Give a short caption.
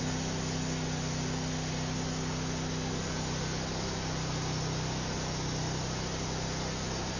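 Portable band sawmill driven by a Honda V-twin petrol engine, running steadily while its blade saws through an oak log as the head is pushed along the track by hand.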